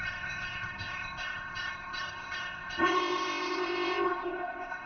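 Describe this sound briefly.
Diesel locomotive air horn sounding at a grade crossing.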